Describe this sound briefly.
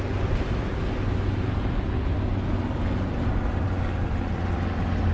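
Ocean surf breaking and washing up onto a sandy beach, swelling and fading with each wave.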